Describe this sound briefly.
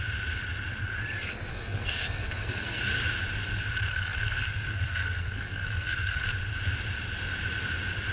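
Steady low rush of wind over the microphone of a camera carried in paragliding flight.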